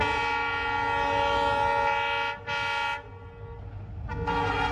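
Train horn sounding in three blasts: a long one of about two and a half seconds, a short one right after, and another starting about four seconds in, over a steady low rumble.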